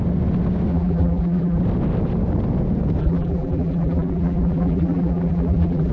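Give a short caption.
Cruiser motorcycle engine running steadily at cruising speed, a low, even hum with no revving, under heavy wind rush on the bike-mounted microphone.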